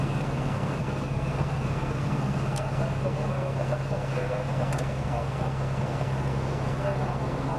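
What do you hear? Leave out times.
Piper PA-28 Cherokee's piston engine and propeller droning steadily inside the cockpit cabin on approach.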